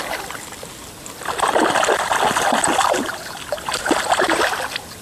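Hooked grayling thrashing at the water surface as it is reeled in: a run of irregular splashes starting about one and a half seconds in, with a few smaller ones near the end.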